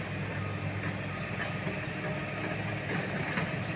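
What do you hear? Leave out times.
Steady low engine rumble of a motor vehicle, with a few faint ticks.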